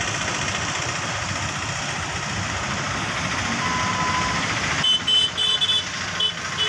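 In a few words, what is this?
train and traffic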